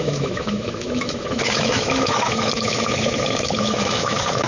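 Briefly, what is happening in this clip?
Food sizzling in a clay pot while a long spatula stirs and scrapes through it.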